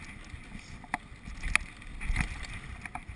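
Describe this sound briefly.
Mountain bike descending a rough dirt trail: a steady rumble of tyres and wind on the microphone, broken by frequent sharp clicks and knocks as the bike jolts over bumps and stones.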